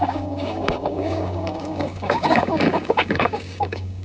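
Silkie chickens clucking while they feed: a low drawn-out murmuring call for about the first two seconds, then a run of short clucks. A faint steady hum lies underneath.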